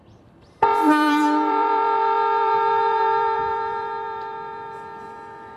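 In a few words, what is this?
train horn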